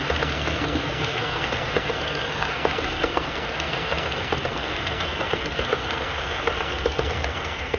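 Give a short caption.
Model trains running past on the layout track.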